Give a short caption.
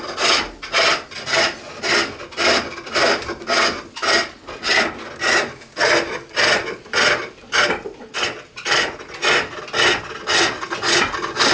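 Hook tool cutting into green wood on a pole lathe.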